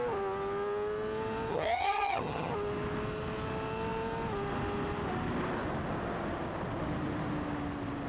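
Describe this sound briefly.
Suzuki GSX-R1000 inline-four engine heard from on the bike under a rush of wind.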